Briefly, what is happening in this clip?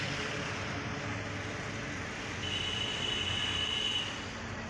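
Steady street traffic noise, with a low rumble and a few short high-pitched tones.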